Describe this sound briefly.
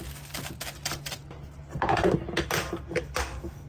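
Kitchen handling sounds: plastic and paper crinkling and rustling, with scattered small clicks.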